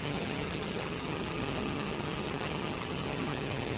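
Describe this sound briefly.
Four-cylinder sport motorcycle engine running at steady high revs while cruising, over rushing wind noise.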